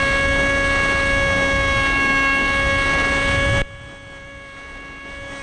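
Onboard sound of a small foam RC jet's electric motor and propeller: a steady high whine over rushing air noise that cuts off suddenly about three and a half seconds in, as the plane comes down into the grass. A much fainter whine at the same pitch continues after the cut.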